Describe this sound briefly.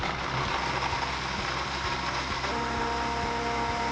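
High-speed blender running at speed, churning a thick cashew sauce mixture.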